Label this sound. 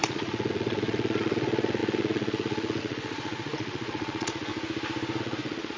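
engine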